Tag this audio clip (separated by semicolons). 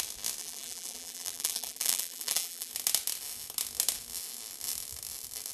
sparks; noise; crackling